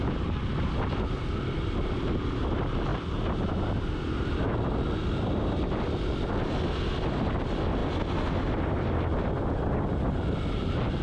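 Steady road noise of a moving vehicle, with wind buffeting the microphone.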